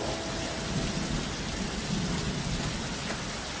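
Steady heavy rain falling, with a low rumble underneath. A few held tones fade out in the first second and a half.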